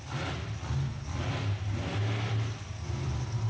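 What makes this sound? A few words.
truck engine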